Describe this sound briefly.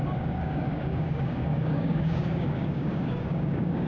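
Athens metro train running through a tunnel, heard from inside the carriage: a steady, loud rumble of wheels on rails.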